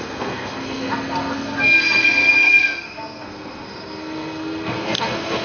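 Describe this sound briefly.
Running noise of a JR 719 series electric multiple unit heard from inside the car, with a motor whine climbing slowly in pitch as the train gathers speed.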